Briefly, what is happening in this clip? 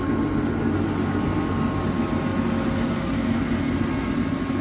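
iCLEBO O5 robot vacuum cleaning a hard floor: its suction motor and brushes make a steady hum with a thin whine over it.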